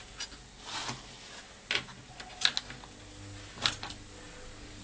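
Sharp plastic clicks and taps of a DVD player's loader mechanism being handled and pressed into its bay in the chassis, about half a dozen irregular clicks roughly a second apart.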